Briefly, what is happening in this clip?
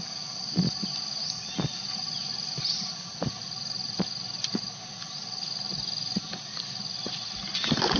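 Outdoor ambience dominated by a steady high-pitched insect drone.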